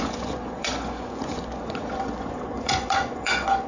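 Diced vegetables being slid off a porcelain plate into an earthenware pot of boiling broth: sharp clinks of the plate on the pot rim, one just after the start and another about a second in, then a quick run of ringing clinks near the end, over the soft bubbling of the broth.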